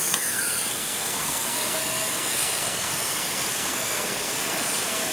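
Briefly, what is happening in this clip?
Large-scale RC construction models at work: faint electric motor and hydraulic pump whines that rise and fall over a steady, noisy din.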